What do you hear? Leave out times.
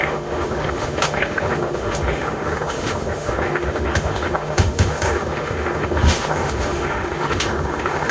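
A pot of fish broth bubbling at a steady boil on an electric stovetop, heard faintly. A ladle scrapes and clicks lightly against the pot now and then, over a faint steady hum.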